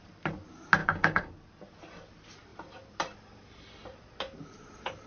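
Wooden spoon knocking and scraping against a non-stick frying pan as chopped vegetables are stirred: a quick run of four knocks about half a second in, then single knocks every second or so.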